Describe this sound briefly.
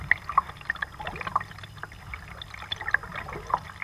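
Kayak paddle strokes: water dripping and trickling off the blades and splashing lightly by the hull, in an irregular patter, over a steady low rumble.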